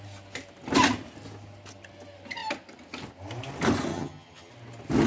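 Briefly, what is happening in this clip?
A scooter being pushed and manoeuvred by hand.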